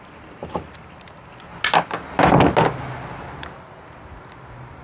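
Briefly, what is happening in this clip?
Hands handling plastic RO tubing and quick-connect fittings: scattered small clicks and ticks.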